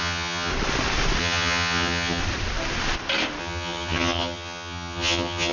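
A gas torch hissing steadily as it lights the wick of an Aladdin Blue Flame kerosene heater, cut off about two and a half seconds in. Then several sharp metal clanks as the heater's chimney is lowered back over the burner.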